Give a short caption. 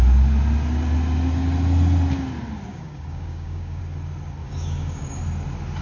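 Garbage truck's diesel engine idling with a steady low hum.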